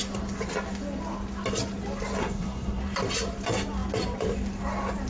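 Food sizzling in a frying pan while a utensil stirs it, clacking sharply against the pan a series of times, over a steady low hum.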